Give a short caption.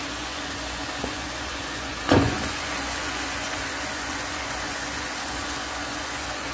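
Onion-tomato masala sizzling steadily in a kadai as raw chicken pieces are dropped in with a few sharp knocks.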